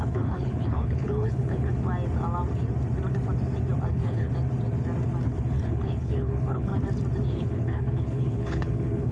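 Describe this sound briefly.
Cabin sound of an ATR 72 turboprop taxiing on the runway after landing: a steady low drone of the engines and propellers at low power, with a constant hum and steady higher tones that neither rise nor fall.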